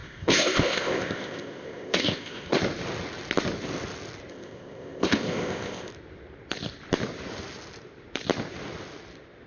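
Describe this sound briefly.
A 500-gram consumer fireworks cake ("Nightcrawler") firing shot after shot.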